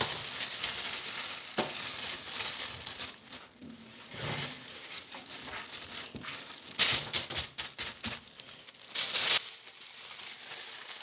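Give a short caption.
Aluminium foil crinkling and rustling in an irregular run as gloved hands handle it and fold it over raw chicken pieces, with a few dull thumps.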